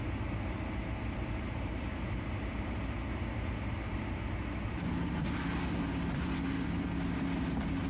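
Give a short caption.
Fire engine's motor running steadily.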